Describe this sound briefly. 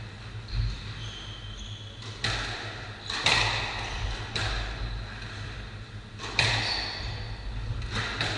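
Squash rally.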